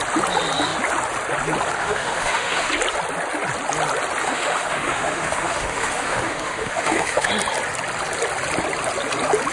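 Shallow, clear stream running fast over stones, a steady rushing of water.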